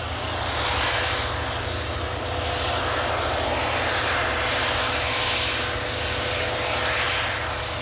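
Diesel engine of a semi-truck running steadily as it drives, a constant low hum with a thin steady whine over it.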